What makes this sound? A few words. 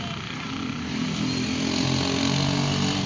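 vehicle engine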